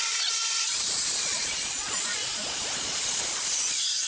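A stainless steel exhaust pipe being handled and set in the vise of a chop saw, with light rubbing and clicks of metal over a steady hiss. A few sharp squeaks come near the end.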